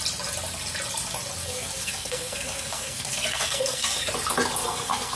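Homemade water-jet aspirator vacuum pump built from plumbing fittings and fitted with an extension, running with a steady rush of water. From about three seconds in come small clicks as the gauge and brass fitting are handled.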